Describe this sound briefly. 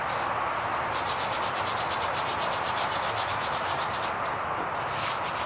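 Sandpaper scratching steadily back and forth over a knife's curly birch handle scales and pins, in quick repeated strokes: 150-grit hand sanding to rough-shape and round the handle contours.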